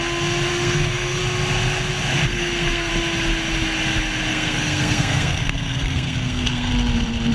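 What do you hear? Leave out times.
A racing sidecar's engine at speed, heard onboard, with wind rushing past.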